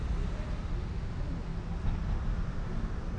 chome asakusa, tokyo - evening streets
quiet streets, bicycles, cars, sounds from behind the windows and doors
Taito, Tokyo, Japan